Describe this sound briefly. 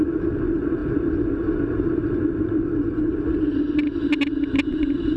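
Steady loud rumble and rattle from a bicycle-mounted camera while riding, with a few sharp clicks. This is the mount noise that the rider apologises for.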